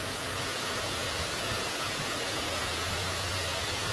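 Steady rushing background noise with a low hum underneath, unchanging throughout.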